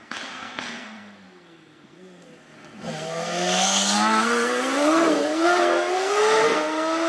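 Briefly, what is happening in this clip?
A McLaren supercar's twin-turbo V8 is heard approaching while accelerating, its note climbing through gear changes.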